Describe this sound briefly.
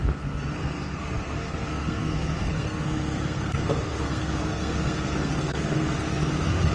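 Low, steady hum of a vehicle engine idling, growing gradually louder.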